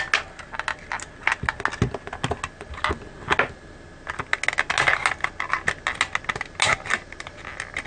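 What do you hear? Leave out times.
Sharp plastic clicks, taps and snaps from an air-conditioner remote control being taken apart by hand: the batteries come out and a plastic pry tool works along the seam of the case to unclip the shell.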